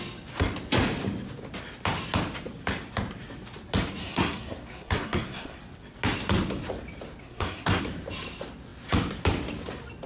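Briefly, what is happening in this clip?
Punches from Rival RB5 bag mitts landing on a hanging heavy bag: a run of sharp thuds, thrown in quick combinations of two to four with short pauses between.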